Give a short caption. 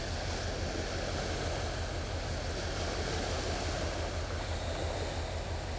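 Marine engine running with a steady low drone and a fast, even throb, under a constant rushing hiss of wind and water.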